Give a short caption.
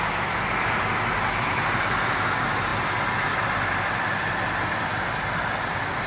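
Mercedes-Benz 450SEL 6.9's 6.9-litre V8 idling steadily as the car creeps forward at walking pace, with no revving.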